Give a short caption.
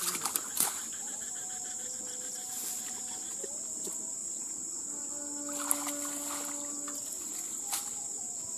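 Steady high-pitched chirring of insects.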